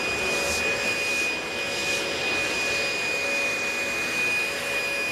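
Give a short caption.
Leaf blower running steadily, blowing rainwater off wet asphalt: a constant rushing blast with a steady whine.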